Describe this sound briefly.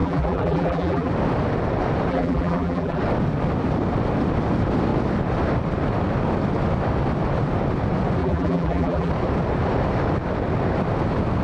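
Steady rush of wind on the microphone of a camera on a moving car, mixed with tyre and road noise.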